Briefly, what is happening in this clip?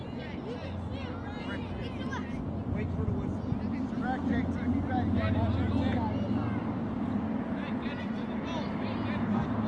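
Youth soccer game sideline: scattered shouts and calls from players and spectators across the field, with a steady low hum underneath that shifts in pitch a few times.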